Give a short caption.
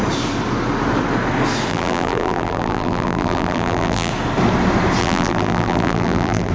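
Fire engine's motor running as the truck pulls out, with a few short knocks.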